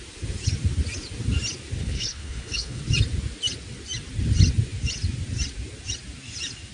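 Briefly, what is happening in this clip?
Red-whiskered bulbul nestlings begging for food.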